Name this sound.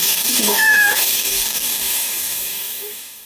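kitten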